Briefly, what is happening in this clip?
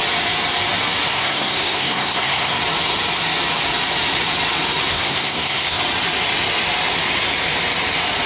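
Homemade band sawmill's blade cutting steadily along a coconut-palm log: a continuous, even sawing noise from the blade and machine.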